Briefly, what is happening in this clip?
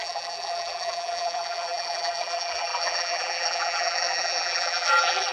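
Model diesel locomotive with a DCC sound decoder approaching, its engine sound and running noise on the rails getting steadily louder as it nears.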